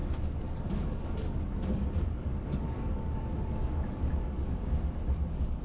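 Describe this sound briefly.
Inside the cab of a Volvo B9R coach cruising on the highway.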